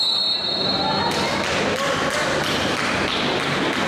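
A referee's whistle blown in one steady blast of about a second, signalling a pin by fall. It is followed by a hall of crowd noise with sharp claps or thuds about three times a second.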